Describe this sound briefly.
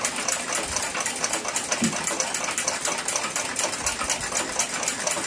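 Ansonia crystal regulator clock ticking steadily and evenly, its open Brocot escapement beating in regular time: the movement is running well after cleaning and oiling.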